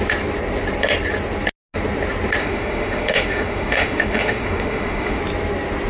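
Sharp plastic clicks and taps, about seven spread irregularly, from the hard plastic cap of a silicone collapsible water bottle being handled and twisted, over a steady low hiss.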